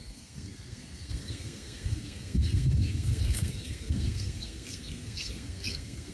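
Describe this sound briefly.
Red-whiskered bulbuls at the nest chirping.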